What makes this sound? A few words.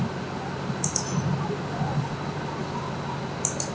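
computer mouse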